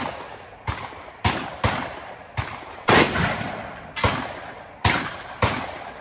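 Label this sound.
gunshots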